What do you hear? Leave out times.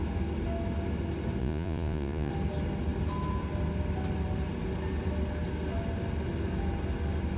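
Airliner cabin noise during taxi: the engines at low taxi power give a steady low rumble, with a thin steady high tone over it.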